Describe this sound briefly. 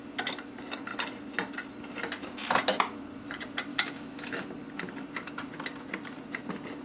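Scattered metallic clicks and ticks of a hard drive being worked loose from a computer's metal drive cage.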